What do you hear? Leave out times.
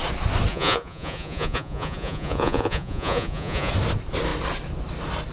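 Fabric rustling and rubbing as a baseball cap with a small clip-on action camera is handled and pulled onto a head.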